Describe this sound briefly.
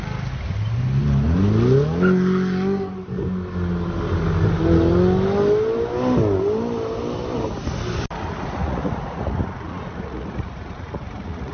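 Supercar engines accelerating hard in a run of short clips, each rise in pitch falling back at a gear change before climbing again.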